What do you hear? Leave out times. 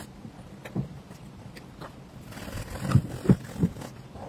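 Acrylic paint marker's nib rubbing and scratching on sketchbook paper as a shape is coloured in, with scattered taps as the pen meets the page.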